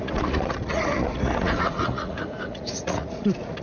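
People laughing in short, broken bursts inside a car, over the low noise of the cabin.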